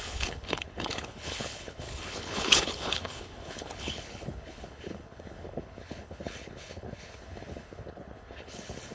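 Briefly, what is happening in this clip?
Close rustling and scraping of a plastic food bag and a down jacket sleeve as snacks are handled.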